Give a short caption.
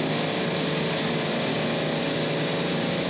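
Semi-hermetic refrigeration compressors on a parallel rack running steadily: a loud, even machine drone with a low hum and several steady tones.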